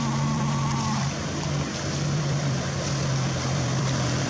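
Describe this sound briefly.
Open 4x4 off-roader's engine running under load as it drives through a shallow river, with water splashing and spraying.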